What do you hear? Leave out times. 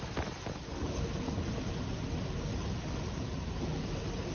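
Cab noise inside a Peterbilt semi truck at highway speed: a steady, loud drone of engine and road with wind rushing past.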